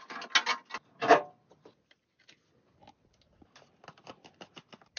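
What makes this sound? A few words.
workshop handling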